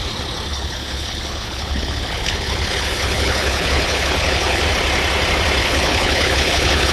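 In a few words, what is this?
van engine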